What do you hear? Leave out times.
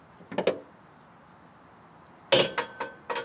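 Steel parts and tools being handled: separate clanks and knocks.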